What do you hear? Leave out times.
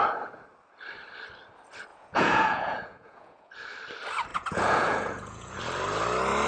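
BMW R1250 GS flat-twin engine given several short bursts of throttle.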